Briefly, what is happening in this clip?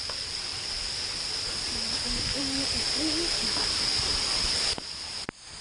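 Water spraying and pouring onto a GoPro as it passes under the spray nozzles of a pool water-play structure.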